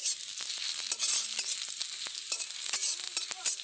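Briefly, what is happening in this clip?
Sliced onions sizzling in hot oil in a metal wok, with a metal spatula stirring and scraping against the pan in frequent sharp clicks. This is the onion base being fried for a curry.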